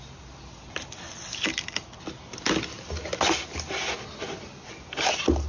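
Unboxing handling noise: cardboard scraping and rustling as a wooden router-bit case is slid out of its cardboard sleeve, with several knocks and a heavier thump near the end.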